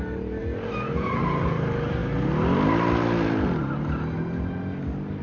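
Two Ford Mustangs launching from a drag-strip start line with their tyres squealing as they spin. The engine note climbs to a peak about two and a half seconds in, then falls away as the cars pull off down the strip.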